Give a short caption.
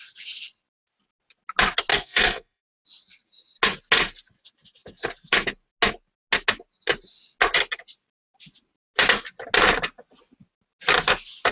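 A bowl knocking and clattering against a wooden tray as it is handled, with the rub of a cloth polishing its surface in between. The knocks are irregular, with several loud clunks.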